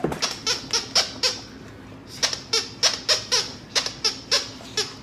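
Squeaker in a blue plush dog toy squeezed over and over, quick sharp squeaks at about four or five half a second in three runs with short breaks between.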